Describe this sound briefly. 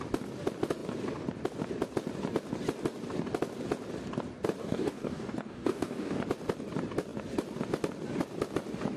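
Fireworks display: a dense, unbroken barrage of sharp bangs and crackling from many bursts going off in quick succession.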